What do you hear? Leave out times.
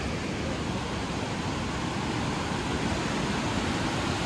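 Steady rushing of a waterfall and the white-water river below it, growing slightly louder.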